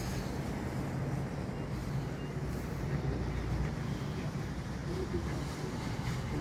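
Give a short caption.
Steady low rumble of vehicles in a parking lot, with wind on the microphone.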